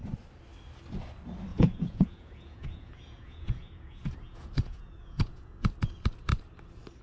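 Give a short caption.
Hand tools and small metal hardware clinking and knocking during work on a carburetor's throttle linkage.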